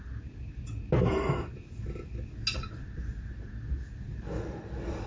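Handling noise from a large telescope mirror being pressed down in its mirror cell against its springs: scattered clicks and rubs, with one sharp knock about a second in.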